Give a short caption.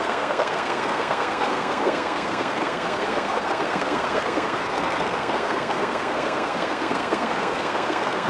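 Shallow rocky river running over stones and boulders: a faint, steady rush of flowing water.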